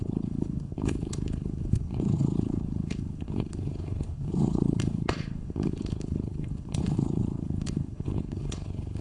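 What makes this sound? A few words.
cat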